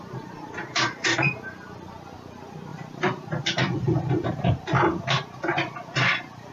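Cardstock being handled and slid across a paper trimmer: two sharp clicks about half a second in, then a run of irregular taps and paper rustles.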